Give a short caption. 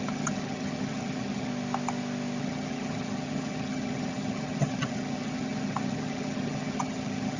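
Scattered computer mouse clicks and a few keystrokes over a steady low electrical hum.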